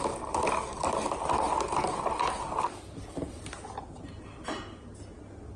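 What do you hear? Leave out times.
A spoon stirring smoothie in a plastic jug, clicking and knocking against the jug's sides in a quick run of clicks.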